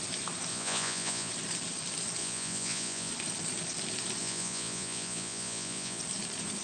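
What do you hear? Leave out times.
Chicken drumsticks sizzling in hot oil in a stainless steel pan with garlic, chili and spring onion, a steady hiss with scattered crackles as the chicken is browned. A few sharper clicks come from tongs turning the pieces in the pan.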